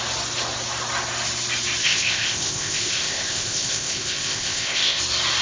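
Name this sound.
water spray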